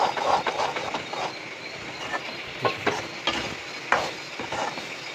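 Metal spoon stirring and scraping a thick chicken curry in a metal kadhai, with irregular scrapes and clinks against the pan.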